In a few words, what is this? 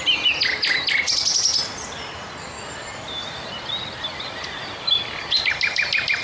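bird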